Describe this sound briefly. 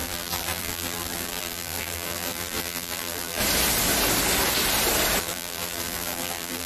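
Steady rushing of a fast-flowing stream through a narrow rock gorge, running high after rain, with water dripping from the rock walls.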